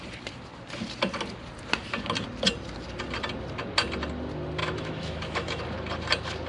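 Steel thread tap being backed out of freshly cut threads, turned by its tap wrench and then by hand: irregular metallic ticks and clicks as it turns. A steady low hum comes in about halfway.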